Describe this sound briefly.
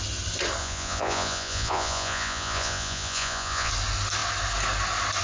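Spatula stirring chopped spinach in a non-stick kadai.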